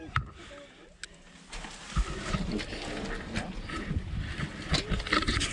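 A person climbing down a steel cable ladder into a narrow dirt sinkhole: scraping and rustling against dry grass and earth, with several sharp knocks scattered through.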